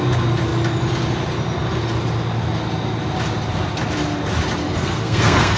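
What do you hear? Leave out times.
Cummins diesel engine of a Nova Bus LFS city bus heard from inside the cabin.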